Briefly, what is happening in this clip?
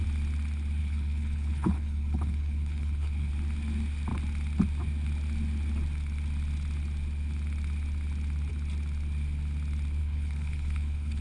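Outboard motor of a small open fishing boat running steadily under way, a constant low drone with water rushing past the hull.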